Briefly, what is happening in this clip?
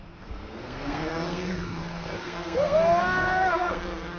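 Cuta Copter Matrix quadcopter's four propellers spinning up and buzzing as it lifts off and climbs, the pitch shifting as it flies.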